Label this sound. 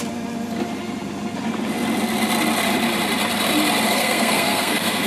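lathe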